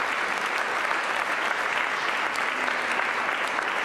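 Audience applauding steadily, a dense even clapping that began just after the speaker's closing thanks.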